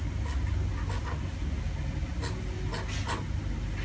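A few light, sharp clicks of fingertip taps on a smartphone touchscreen, spaced irregularly over a steady low background hum.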